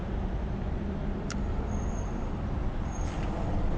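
Steady low rumble of road traffic, with one sharp click about one and a half seconds in.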